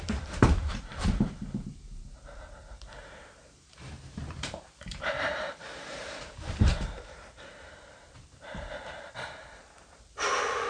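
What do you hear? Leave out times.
A person breathing heavily and unevenly close to the microphone, with a few dull thumps.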